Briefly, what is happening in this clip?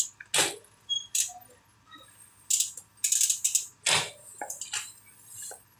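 Irregular sharp clicks and knocks from clipless cycling shoes being unclipped from the pedals of a mountain bike on an indoor trainer and set down on a hard floor.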